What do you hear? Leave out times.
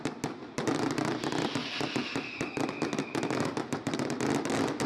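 Fireworks display: aerial shells bursting in a rapid, continuous barrage of bangs and crackling stars.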